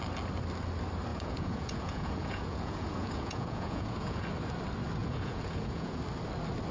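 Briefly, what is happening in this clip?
Wind and road noise from a bicycle ridden in the rain, picked up by a handlebar-mounted GoPro, with motor traffic running alongside.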